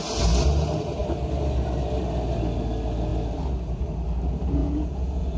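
A vehicle engine starting, with a brief loud rev under half a second in, then running steadily.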